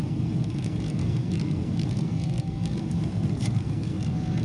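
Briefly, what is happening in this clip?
Steady low roar of a Boeing jet airliner's cabin during the climb after take-off: engine and airflow noise heard from a window seat, with a faint steady whine in the first part.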